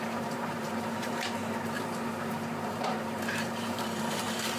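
Two faint clicks of a small cardboard box being handled as its contents are worked out, over a steady low hum.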